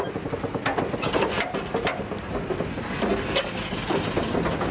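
Unrestored steam locomotive 3830 rolling slowly without steam while being moved, its rusty wheels and running gear clanking and knocking irregularly over a steady rumble on the rails.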